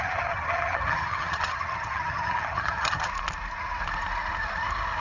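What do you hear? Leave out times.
Radio-controlled model Panther tank's electric drive motors and gearboxes running steadily with a wavering whine, with a few sharp clicks.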